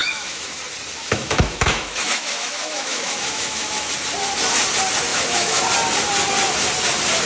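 A quick run of four sharp bangs about a second in, then the steady hiss and crackle of firework fountains spraying sparks.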